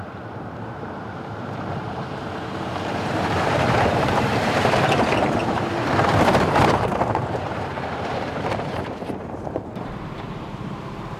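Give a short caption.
Jeep SUVs driving on a dirt trail, engines running.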